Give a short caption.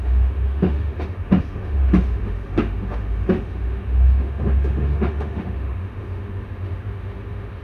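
Small model steam engine being turned over by hand at its brass flywheel.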